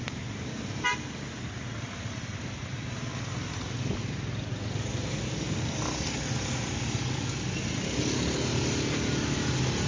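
Motorcycle engine running in stop-and-go city traffic, with one short horn toot about a second in. The engine sound rises a little near the end as the bike moves off.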